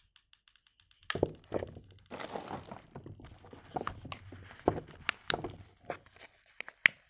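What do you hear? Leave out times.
Clear cellophane wrap crinkling and tearing as it is pulled off bars of soap by hand. The sound comes in two long spells of dense crackling, with a quieter stretch of scattered clicks between them.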